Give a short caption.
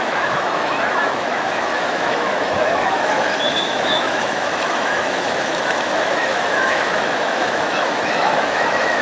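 Steady rushing and splashing of water from fountain jets and a water-cannon spray falling into a pond, with faint distant voices over it.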